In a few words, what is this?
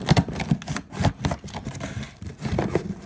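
knife cutting tape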